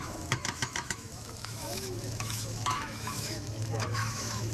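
Two metal spatulas clacking and scraping on a stainless flat-top griddle as fried rice is chopped and turned, over steady sizzling. A quick run of clacks comes about half a second to a second in.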